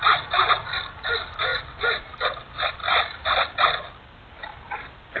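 Servos of a small electric RC jet driving the elevators back and forth. They make a quick run of short whirs, about three a second, then a few scattered ones near the end, as the control surfaces are cycled to check that both elevator halves move the same.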